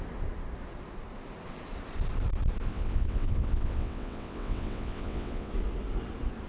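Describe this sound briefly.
Sea waves breaking and washing onto the beach in a steady surf, with wind buffeting the microphone in gusts.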